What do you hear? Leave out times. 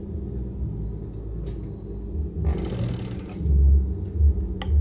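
Industrial overdeck (coverstitch) sewing machine, its motor humming steadily with short surges of stitching.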